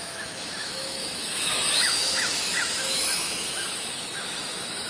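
WLtoys V959 quadcopter's motors and propellers whining, swelling louder and rising then falling in pitch as it passes close about two seconds in. Birds call in the background.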